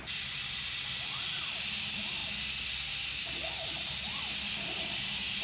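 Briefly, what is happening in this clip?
ST Robotics R12 robot arms' stepper motors whining faintly, rising and falling in pitch as the arms move, over a steady loud hiss, with a few sharp clicks.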